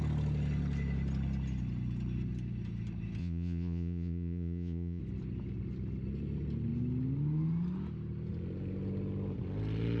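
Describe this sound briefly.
Jeep Wrangler engine running low and steady as it crawls through a dirt ditch, under a low rumble.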